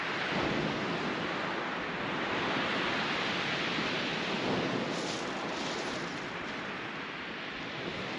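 Sea surf washing on a shingle beach: a steady rushing hiss that swells and eases gently.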